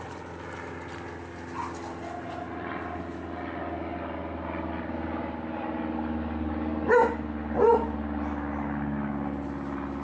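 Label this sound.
dog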